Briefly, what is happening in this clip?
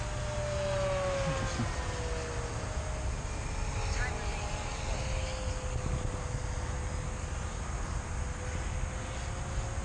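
Electric RC P-51D model's motor and propeller whining in flight on a 3-cell LiPo pack, the pitch slowly rising and falling as the plane circles the field.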